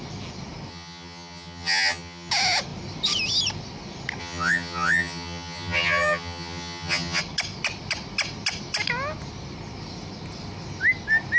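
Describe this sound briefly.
Pet parrot giving short, separate whistled calls with bending pitch.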